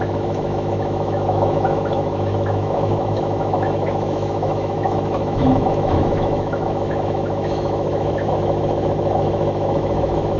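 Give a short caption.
Aquarium equipment running: a steady hum over continuous moving water, with faint scattered ticks.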